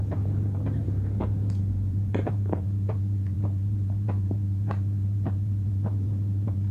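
Scattered soft, wet mouth clicks and lip smacks of someone eating sweet cream, irregular and sharpest about two seconds in, over a steady low electrical hum.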